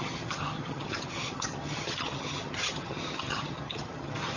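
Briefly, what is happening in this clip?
A man chewing a mouthful of deep-dish pizza with his mouth open, faint and close: irregular soft wet clicks and smacks of the jaw and lips.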